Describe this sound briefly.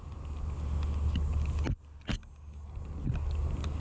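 Baitcasting reel being cranked to retrieve a lure, with about six sharp clicks at irregular intervals over a low rumble.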